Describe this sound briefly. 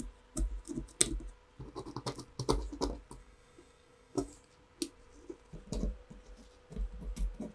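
Thin steel pick scraping and chipping crusted rust off a corroded gun's steel receiver: irregular scratches and dry clicks as flakes break away and fall, coming in uneven flurries with short pauses.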